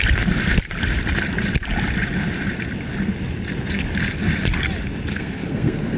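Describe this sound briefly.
Whitewater rapid rushing steadily around a swimmer pinned in the current.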